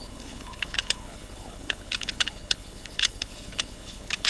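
A series of irregular, light clicks and taps, the sharpest one near the end, over a steady low hum.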